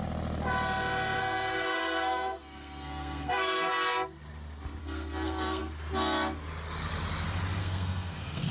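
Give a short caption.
Semi trucks' diesel engines running as they pass close by, while truck air horns sound.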